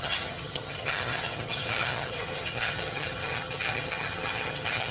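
Ramset slide gate operator running as it closes the gate: the electric motor hums steadily with a thin whine over it, while the drive chain and sprocket clatter in irregular clicks. The operator's chain, sprocket and idler have just been replaced.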